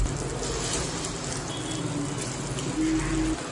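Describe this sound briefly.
A spoon stirs and scrapes sizzling onion, tomato and spice masala in an aluminium pressure cooker, with a few sharp knocks on the pan.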